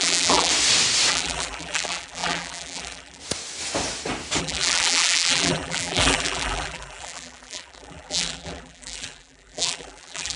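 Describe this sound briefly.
Heavy woven sacks rustling and scraping as they are dragged and lifted, with several dull thumps as they are dropped onto the floor.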